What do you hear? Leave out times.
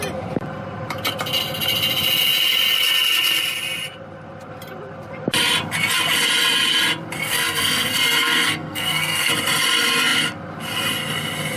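A cloth pad packed with wood shavings rubbing against a large log spinning on a wood lathe, burnishing the turned surface.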